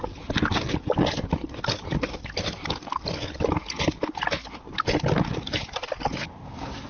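A wet sponge soaking up the last water from the bottom of an emptied toilet tank and being squeezed out, with irregular short squelches and splashes of dripping water.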